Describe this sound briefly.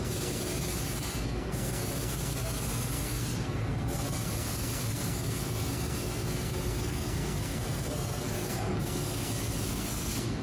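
Steady low mechanical hum with a hiss over it; the hiss drops away briefly several times.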